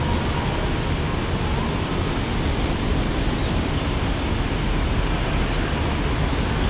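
CPTM Série 8000 electric commuter train running away into the distance after departing a station: a steady, even low rumble and hiss of wheels on rail.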